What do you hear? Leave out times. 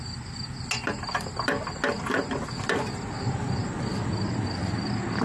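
A socket ratchet clicks in several short runs.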